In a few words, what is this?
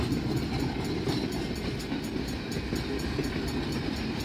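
freight train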